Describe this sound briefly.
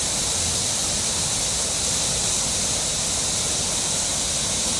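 River water rushing over rocky cascades: a steady, even white-water rush.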